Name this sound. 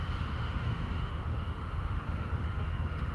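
traffic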